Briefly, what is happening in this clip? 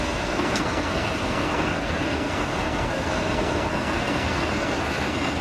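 Blackpool 'Boat' tram running along the track, heard from its open deck: a steady noise of wheels on rail and running gear.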